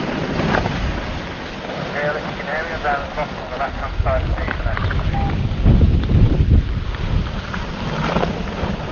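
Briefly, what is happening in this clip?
Wind buffeting an action camera's microphone in uneven gusts, over the steady hiss and scrape of skis sliding and turning on packed snow.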